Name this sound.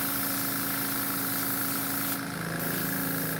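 air compressor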